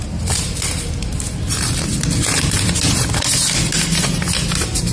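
Folded paper user-manual sheet being unfolded and handled: irregular crinkling and rustling of paper, busiest around the middle.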